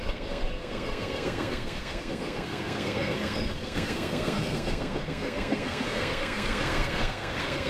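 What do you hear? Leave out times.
Train rolling past, with a steady rumble and its wheels clicking over rail joints at uneven intervals.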